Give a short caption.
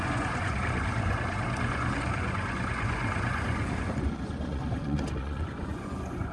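Bass boat's outboard motor idling steadily.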